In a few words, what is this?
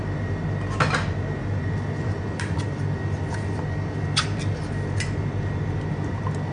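kitchen handling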